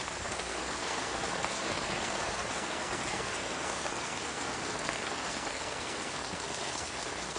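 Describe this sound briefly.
Rain falling steadily on pavement and the ground, an even hiss with no break.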